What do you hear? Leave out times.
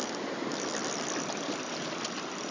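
Creek water rushing steadily over shallow riffles.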